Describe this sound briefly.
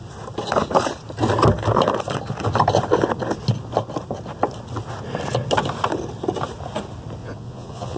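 Irregular small clicks, scrapes and rustling as hands work a brake light switch and its wiring into place under a car's dashboard.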